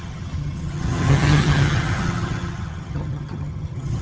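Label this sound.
car engine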